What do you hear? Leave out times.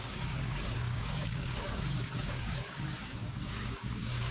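Petrol walk-behind rotary lawn mower running steadily under load as it is pushed through thick, overgrown long grass and weeds: a constant engine hum with a dense hiss over it.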